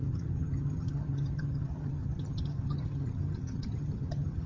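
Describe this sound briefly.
An opossum and a raccoon eating from food dishes: scattered small clicks and smacks of chewing and of dishes being nosed, over a steady low hum.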